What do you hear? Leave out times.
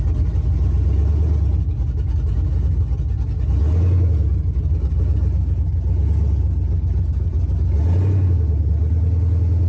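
An old car's engine running loud at low speed, heard from inside the cabin.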